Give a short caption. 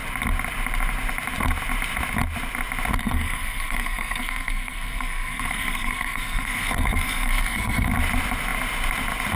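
GoPro HD camera rattling in its mount with many short clicks and knocks, over mountain-bike tyres running on a gravel path.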